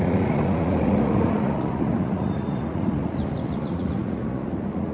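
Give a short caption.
Road traffic on a multi-lane city street: a steady low hum with an even haze of tyre and engine noise.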